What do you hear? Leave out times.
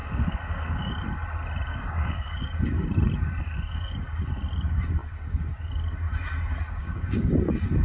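Diesel locomotive of a slow freight train running toward the listener, a heavy low rumble of its engine and train throughout.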